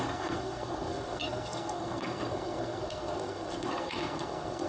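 Light metallic clicks and clinks as a perforated stainless steel skimmer knocks against a stainless steel pot and quail eggs tap on the metal while being lowered into hot water; five or so separate clicks, the loudest about four seconds in.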